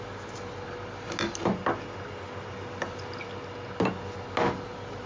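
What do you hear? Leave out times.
Glass bottle clinking and knocking against a porcelain cup as liquid is poured from it: a handful of sharp clinks in three short groups, over a faint steady hum.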